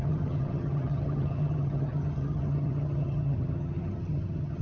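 City bus engine running while the bus drives along: a loud, steady low drone with road noise, heard from inside the cabin.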